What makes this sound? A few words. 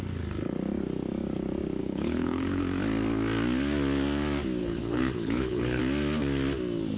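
motorcycle engine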